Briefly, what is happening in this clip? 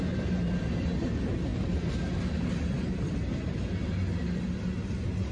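CSX freight train's covered hopper cars rolling past close by.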